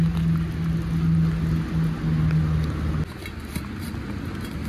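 A steady low hum, like a motor running, that cuts off abruptly about three seconds in, over a low rumble with a few faint clicks.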